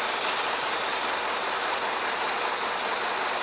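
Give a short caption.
Mercedes-Benz Arocs 2148 tipper truck's diesel engine running steadily while the semitrailer's tipper body is raised hydraulically in the latter part, with a continuous mechanical noise.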